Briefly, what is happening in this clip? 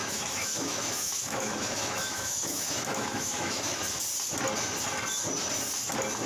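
Loud, steady din of sheet-metal shop machinery.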